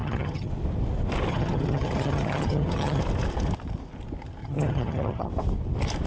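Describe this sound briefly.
Downhill mountain bike ridden fast over a dry dirt trail: wind buffeting the camera microphone over tyre noise, with rattles and knocks from the bike over rough ground.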